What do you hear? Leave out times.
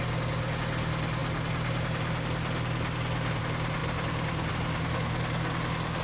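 Steady drone of a small excursion boat's engine, heard from on board, running evenly without change.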